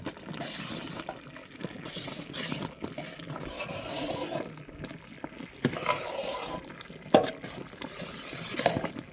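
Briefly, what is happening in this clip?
Kitchen handling sounds.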